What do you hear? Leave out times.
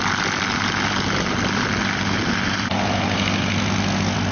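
Avro Anson's twin radial engines running at take-off power as the aircraft climbs away.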